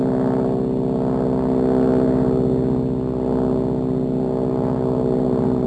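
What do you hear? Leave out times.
Biplane aircraft engines droning steadily at one unchanging pitch.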